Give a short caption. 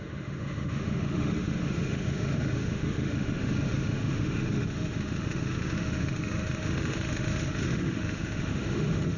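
A CC 203 diesel-electric locomotive (GE, V12 7FDL engine) runs past at the head of a passenger train, its engine rumble growing louder as it approaches.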